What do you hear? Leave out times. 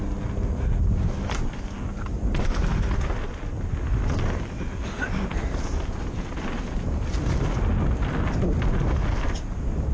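Mountain bike riding fast down a dirt singletrack, heard from the rider's helmet: a constant rumble and rattle of tyres and frame over rough ground, with frequent sharp knocks as the bike hits bumps.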